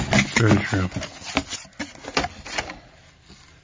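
Cardboard shipping box being opened by hand: the flaps are pulled apart and the cardboard rustles and crackles in a quick run of sharp scrapes and clicks over the first couple of seconds, then the sound dies away.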